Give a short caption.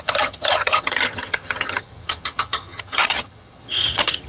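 Small, sharp plastic clicks and taps, coming irregularly and sometimes in quick runs, as an insulin pen and its hard case are handled.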